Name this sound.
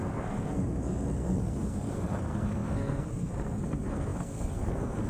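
wind noise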